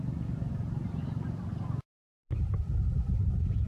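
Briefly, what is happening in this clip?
Steady low outdoor rumble.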